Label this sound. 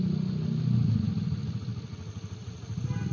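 engine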